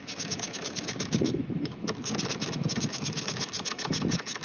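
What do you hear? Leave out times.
Hand ratchet clicking in quick runs of strokes with short pauses between, as the bolts holding down the diesel fuel filter lid are screwed in.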